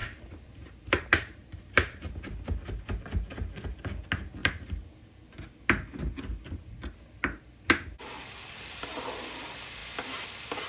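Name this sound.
food frying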